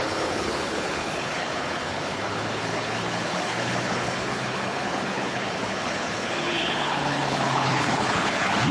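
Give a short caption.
Supercar engines in city street traffic, their exhaust notes rising and falling several times as cars move off, over steady traffic noise.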